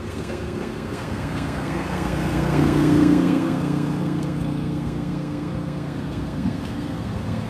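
A motor vehicle passing by, its engine hum swelling about two and a half seconds in and fading away over the next two seconds, over steady background traffic noise.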